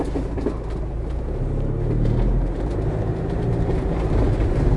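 Motorhome engine running low and steady as it climbs slowly up a muddy slope, with a few small knocks from the wheels on the rough ground.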